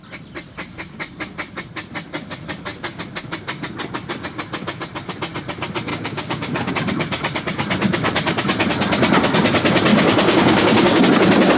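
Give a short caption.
Bure Valley Railway 15-inch gauge steam locomotive No.6 'Blickling Hall' approaching with evenly spaced exhaust beats that grow louder.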